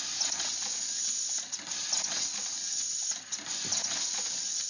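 JAM JN10SD fully automatic wire crimping machine running: a loud, steady hiss of compressed air, broken about every two seconds by a short dip with light clicks as the machine cycles.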